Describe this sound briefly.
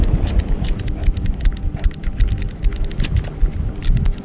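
Action camera strapped to a running dog, jostling: rapid irregular clicking and rattling from the mount, over a steady low rumble of rubbing and wind on the microphone.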